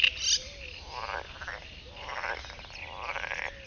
Gmina Tykocin, Poland - great reed warbler and marsh frogs soundscape ...
Kiermusy ... great reed warbler singing ... frog chorus ... sort of ... pond in hotel grounds ... open lavalier mics either side of a furry tennis bat used as a baffle ... warm sunny early morning ...
13 May 2014, 05:10